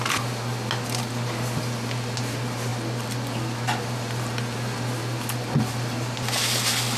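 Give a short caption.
Cream cheese being worked and scraped by hand in a stainless steel bowl.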